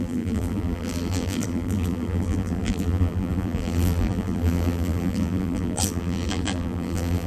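Small irregular clicks and ticks of a hand screwdriver turning out small screws from the metal rear plate of an RC car chassis, with a few sharper clicks late on, over a steady low hum.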